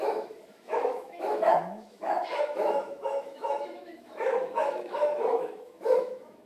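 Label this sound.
dog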